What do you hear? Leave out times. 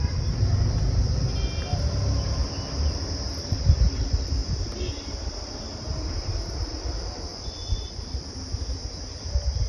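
Steady high-pitched chirring of insects in the surrounding hills, over a low rumble on the microphone with a few soft thumps.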